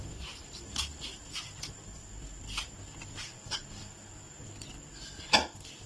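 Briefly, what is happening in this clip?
A hand mixing and squeezing flour and water into a soft dough in a bowl: faint, irregular rustles and clicks.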